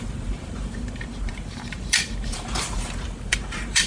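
A few sharp plastic clicks and taps from handling a Conair Curl Secret automatic hair curler, one about two seconds in and two close together near the end, over a faint steady low hum.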